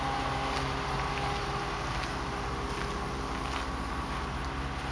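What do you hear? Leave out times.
Large diesel engine idling with a steady low drone, a few faint clicks over it.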